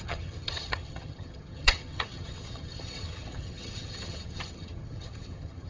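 Sheets of paper crackling and rustling as they are handled and leafed through, with a sharp snap about one and a half seconds in, over a steady low room hum.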